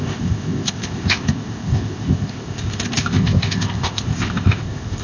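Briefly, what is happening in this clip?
Cairn terriers' claws clicking on a hard laminate floor as the dogs scamper about in play.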